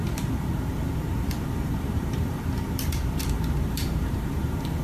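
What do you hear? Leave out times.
Steady low background rumble, with a faint steady hum and scattered small clicks and crackles throughout; a few sharper ticks stand out.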